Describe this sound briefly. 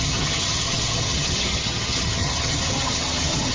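Masala frying with a steady sizzle in a kadai as raw chicken gizzards and livers are tipped in on top of it.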